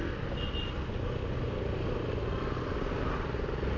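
Yamaha FZ's single-cylinder engine running steadily while the motorcycle is ridden, with steady wind and road noise.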